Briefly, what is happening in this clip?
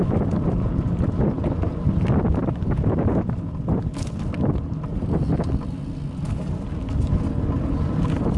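Bicycle ridden over a bumpy dirt forest trail, picked up by an action camera riding along: a constant low rumble of tyres and jolts with frequent rattling knocks and a few harder clattering bumps, and wind buffeting the microphone.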